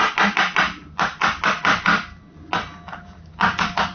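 Rapid sharp metallic clicks, about five a second, in several runs broken by short pauses, from a hand tool at work on the engine's top end.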